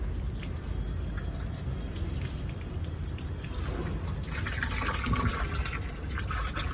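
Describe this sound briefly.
Water being poured and splashed into an air cooler's tank, over a steady low rumble.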